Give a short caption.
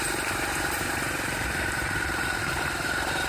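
Motorcycle engine running steadily while riding a bumpy dirt track, its pitch drifting gently up and down with the throttle, over a low rumble of wind on the microphone.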